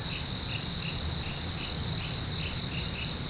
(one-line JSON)
{"title": "水上巷, 桃米里, Nantou County - At the corner of the road", "date": "2016-06-08 05:25:00", "description": "early morning, Next to the river, Insects sounds, Chicken sounds", "latitude": "23.94", "longitude": "120.92", "altitude": "476", "timezone": "Asia/Taipei"}